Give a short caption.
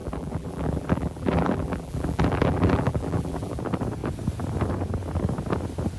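Wind buffeting an unshielded phone microphone on a small motorboat under way, over the rush of the boat through the water.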